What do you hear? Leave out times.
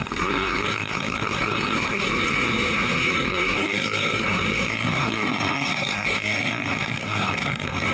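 Racing dirt kart engine at full throttle on track.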